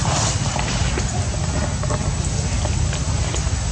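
Outdoor background noise: a steady low rumble with a short rustle about a third of a second in and a few scattered light clicks.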